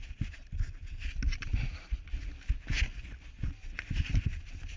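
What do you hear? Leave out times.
English setter puppies licking and nosing a peanut-buttered GoPro.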